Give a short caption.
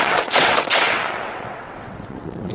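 Rapid strings of gunshots from a 5.56 mm AR-15 carbine and a 9 mm pistol.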